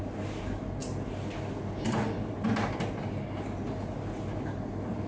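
Two short knocks about two seconds in, about half a second apart, with a faint click before them: parts being handled as a stand is fitted to an OCA lamination machine.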